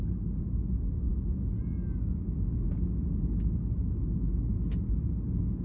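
Steady low rumble inside the cabin of a Boeing 737 MAX 8, from its CFM LEAP-1B engines and the rushing air. Three sharp clicks or rattles come about three, three and a half and five seconds in, and a faint brief squeak comes about two seconds in.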